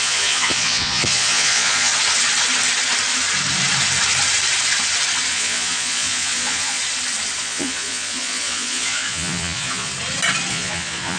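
Hot oil tempering with garlic and spices sizzling steadily as cooked dal is poured and stirred into it in a kadhai, with a few sharp knocks of the utensils against the pan.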